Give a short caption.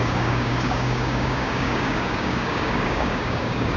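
Alstom Citadis tram of Montpellier Line 1 running slowly past on street track through a curve: a steady rolling rumble.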